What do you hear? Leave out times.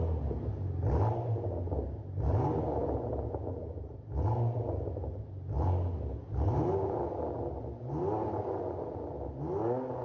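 Porsche Macan V6 free-revving through an EVOX Valvetronic aftermarket exhaust with its valves open.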